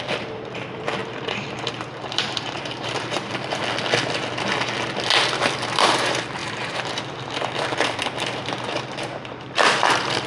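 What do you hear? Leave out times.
Thin clear plastic bags crinkling and rustling as they are pulled open and peeled off a bundle of paper banknotes.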